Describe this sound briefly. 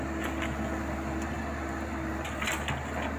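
Compact XCMG hydraulic excavator's diesel engine running steadily under load, its hum stepping up and down in pitch as the hydraulics work the arm. Over it come clusters of sharp cracks and knocks as the bucket breaks through brush, branches and roots.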